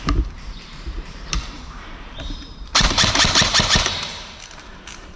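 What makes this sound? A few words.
airsoft gun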